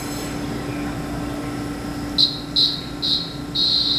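High-pitched departure signal at the train: three short blasts a few tenths of a second apart, then one long held blast, starting about halfway in. It sounds over a steady hum from the stopped EMU3000 electric multiple unit, and the doors close right after.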